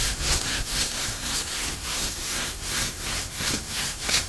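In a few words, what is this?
fabric scratching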